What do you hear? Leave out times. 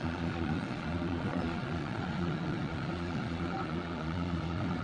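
Diesel engines of dump trucks and a Hitachi hydraulic excavator running steadily on an earthworks site.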